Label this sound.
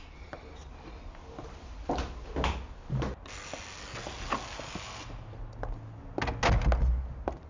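door buzzer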